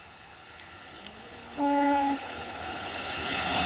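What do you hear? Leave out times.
Diesel locomotive running light: its multi-tone air horn sounds two short blasts.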